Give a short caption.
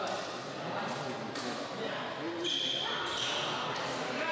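Badminton doubles rally on an indoor court: repeated sharp racket strikes on the shuttlecock, short high shoe squeaks on the court mat, and voices of players and onlookers in a large hall.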